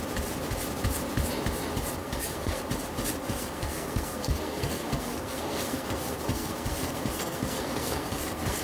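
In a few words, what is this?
hand handling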